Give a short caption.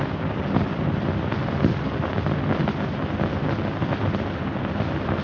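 Steady hiss with scattered crackles and pops, the surface noise of an old optical film soundtrack, with no dialogue over it.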